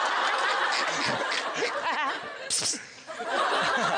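A live studio audience laughing together, loudest at the start and dying down over about three seconds, with one short, sharp burst from the crowd shortly before the end.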